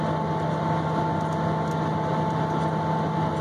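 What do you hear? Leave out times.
Tractor engine running steadily under load while pulling a planter at field speed, a constant drone with a low hum and a steady whine above it.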